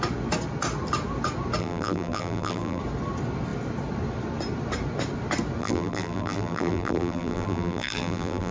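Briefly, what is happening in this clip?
Carpenter's axe taking light shaping cuts on a pine spoon blank.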